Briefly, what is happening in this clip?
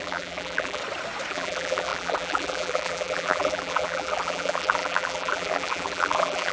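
Shallow woodland creek, swollen with rainwater, rushing and splashing over rocks and gravel in a steady babble.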